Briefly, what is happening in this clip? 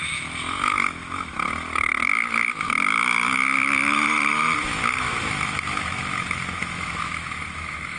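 Dirt bike engine heard from a helmet-mounted camera, revving hard and easing off again and again as the throttle is worked.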